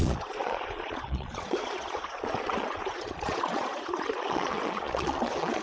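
Legs in waders wading through shallow lagoon water: steady sloshing and splashing, with one thump just after the start.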